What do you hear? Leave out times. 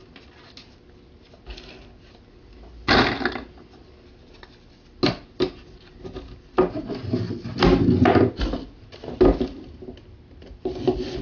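Plastic pipe and a fabric hammock being handled on a wooden workbench: irregular knocks, clatter and rubbing, with several louder clatters.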